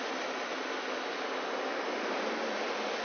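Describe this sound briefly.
Concrete pump truck running at work, a steady loud rushing mechanical noise that swells slightly.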